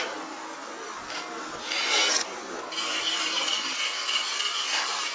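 A knife blade scraping along a wooden log, a rough rasping: a short scrape at the start, another about two seconds in, then steady scraping from about halfway through.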